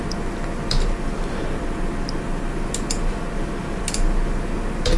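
Scattered soft clicks of a computer mouse and keyboard keys, about eight over six seconds, some in quick pairs, against faint room hiss.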